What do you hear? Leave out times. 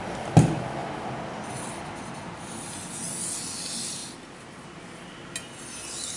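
Japanese gyuto knife being sharpened on an Okudo Suita natural whetstone.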